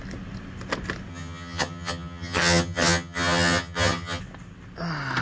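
Socket tool loosening a 10 mm bolt at a truck's door hinge: a few sharp clicks, then two loud bursts of ratcheting about halfway through as the bolt turns.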